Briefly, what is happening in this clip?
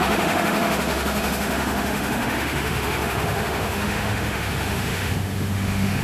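Diesel engines of river barges running hard as they pass close by, one after another.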